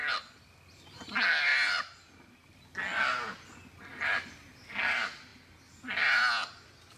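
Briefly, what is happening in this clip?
Koalas screeching while fighting.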